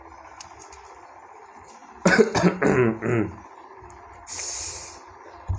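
A man coughing and clearing his throat, a run of about four coughs starting about two seconds in, followed a second later by a short breathy hiss.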